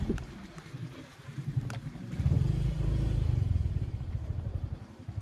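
Motorcycle engine running under way, a low rumble that swells about two seconds in and eases off near the end, with a few sharp clicks.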